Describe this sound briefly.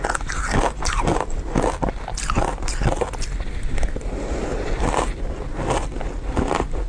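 Shaved ice being bitten and chewed close to the microphone: a dense, uneven run of crisp, powdery clicks and crunches. The playback is sped up by a quarter.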